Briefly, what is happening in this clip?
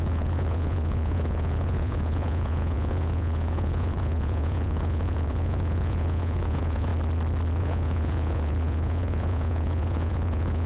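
Eurostar microlight's engine and propeller running steadily in flight, heard from the cockpit as a loud, even drone under a rush of air noise.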